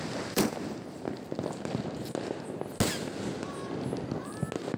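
Diwali firecrackers and fireworks going off: a continuous crackle of small pops, broken by two loud bangs, one about half a second in and one about three seconds in.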